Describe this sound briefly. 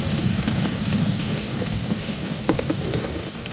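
Lynx snowmobile engine running at low speed as the sled moves slowly past, a steady low rumble.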